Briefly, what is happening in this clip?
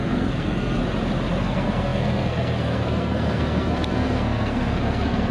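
Diesel engine of a Thaco Forland dump truck running under load as the truck climbs a muddy dirt slope: a steady low drone that grows slightly louder as the truck comes close.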